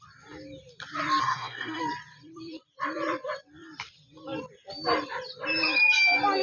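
Domestic pigeons cooing: a run of short, low, throaty coos repeating every half second or so. Louder, higher chirping calls come near the end.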